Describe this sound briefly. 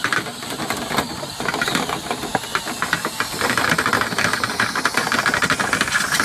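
Rotary cleaning rod spinning inside a lint-clogged rooftop dryer vent, clattering against the metal vent cap as it clears the lint.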